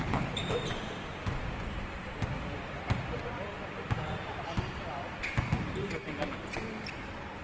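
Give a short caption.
Basketballs bouncing on a wooden gym floor during play, in repeated short knocks.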